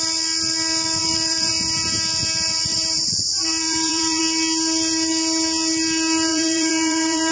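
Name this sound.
train horn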